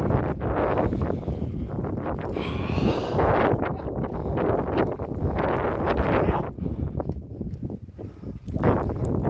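Wind buffeting a phone's microphone, with footsteps on a wooden boardwalk. A brief high call comes about two and a half seconds in, and the wind drops off for a couple of seconds near the end.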